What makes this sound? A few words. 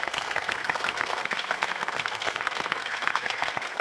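crowd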